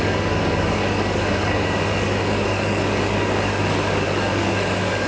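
Tesla bladeless disc turbine running during warm-up: a steady loud rush with a low hum and several thin whining tones that sink slightly in pitch in the second half.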